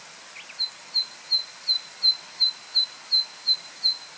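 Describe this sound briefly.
Zitting cisticola singing.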